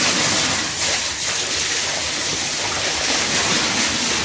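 Water running steadily into an eel-farming tank, an even rushing hiss.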